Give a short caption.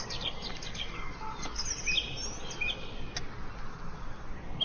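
Small songbirds chirping and singing in short repeated phrases, with a few light clicks of a knife and fork against an enamel bowl.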